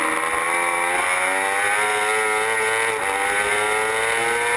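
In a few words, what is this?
motorcycle engine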